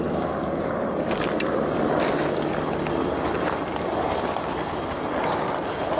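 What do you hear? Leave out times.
Wheels of a hand-pushed truck rolling along 7.5-inch gauge track, freshly re-aligned.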